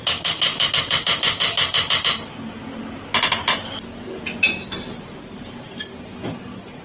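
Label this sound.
mechanism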